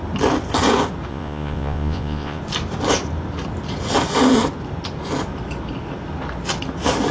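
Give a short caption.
Close-up eating sounds of jjajangmyeon black bean noodles: several short, wet slurps of noodles being sucked in, with chewing in between.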